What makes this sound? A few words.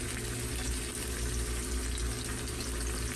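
frying chicken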